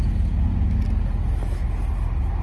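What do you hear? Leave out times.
Car's engine and road rumble heard from inside the cabin.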